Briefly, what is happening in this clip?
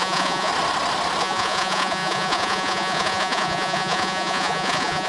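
Long-tail boat engine running steadily under way, over a constant rush of water and wind.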